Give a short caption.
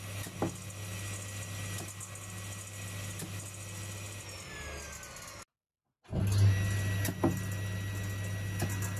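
Circular saw running with a steady hum and a thin high whine, with sharp cracks as red onion chunks strike the spinning blade.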